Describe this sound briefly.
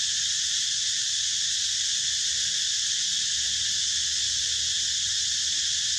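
Dense, steady high-pitched insect chorus, an unbroken shrill drone.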